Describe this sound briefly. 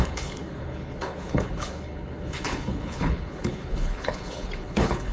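A spoon stirring cooked macaroni and cream cheese in a stainless steel pot: wet squishing with irregular taps and scrapes of the spoon against the pot.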